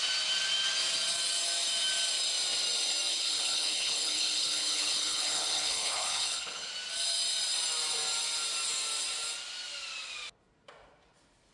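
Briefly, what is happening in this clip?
Electric angle grinder cutting natural stone cladding strips.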